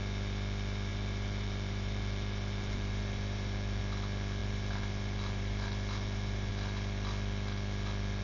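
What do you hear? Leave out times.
Steady electrical mains hum with a faint static hiss from the recording chain.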